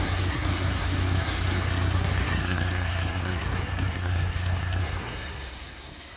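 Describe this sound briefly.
Ford-Ferguson 2N tractor's four-cylinder flathead petrol engine idling steadily.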